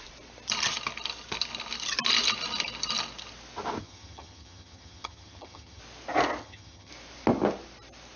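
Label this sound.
kitchen utensils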